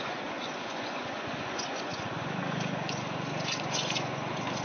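Steady rush of shallow river water flowing. A low hum joins about two seconds in, and a few light clicks come near the end.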